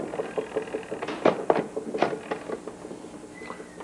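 A series of light clinks and taps of glassware being handled on a small table.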